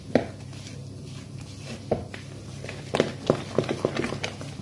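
Spoon working flour into a soft biscuit dough in a mixing bowl: scattered light knocks and taps against the bowl, several close together past the middle, over a steady low hum.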